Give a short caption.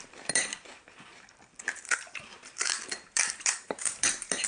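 Spoons clinking and scraping against plates and bowls while crisp pani puri (fuchka) shells are cracked and filled, in quick runs of light clicks broken by short pauses.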